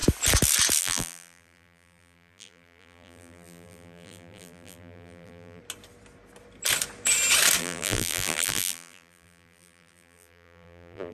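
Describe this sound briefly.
Ratcheting box-end wrench clicking as it unscrews cylinder-head studs on double-jammed nuts.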